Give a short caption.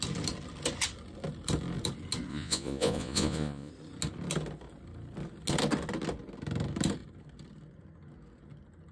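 Two Beyblade X spinning tops, Wyvern Gale and Hell Scythe, spinning in a clear plastic stadium, with rapid irregular clacks of plastic and metal as they strike each other and the stadium.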